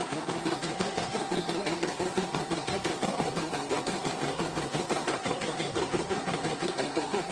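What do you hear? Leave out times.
CNY E900 computerized embroidery machine stitching a design, its needle running steadily at a rapid, even rate without pausing while the hoop carriage moves the fabric.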